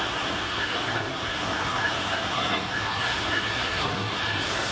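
Freight train hauled by a Class 66 diesel locomotive passing close by. The locomotive goes past first, then the wagons' wheels run over the rails in a steady loud rumble, with a thin, steady, high squeal running through.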